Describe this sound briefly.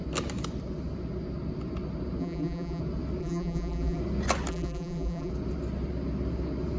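Steel machine parts handled and fitted by hand on a steel bench block: a few sharp metal clicks.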